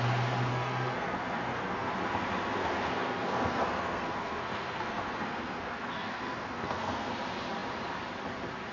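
Fast-flowing floodwater rushing and churning around a submerged railing, a loud steady rushing noise. A low steady hum underneath stops about a second in.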